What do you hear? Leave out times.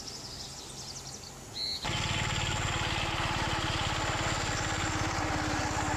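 Forest owlet calling.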